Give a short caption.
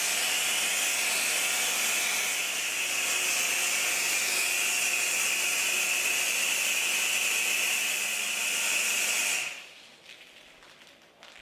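Very-high-pressure washer jet from a Multicleaner 7 cleaning robot spraying, a loud steady hiss with a faint low hum underneath.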